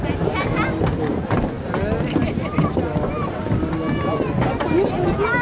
Kids and parents waiting for the public ice skating place will be opened.
Karlsruhe, Germany, 15 January 2019, 00:18